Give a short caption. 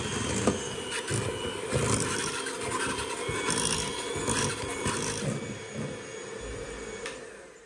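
Electric hand mixer running steadily, its beaters whipping chocolate cream in a glass bowl.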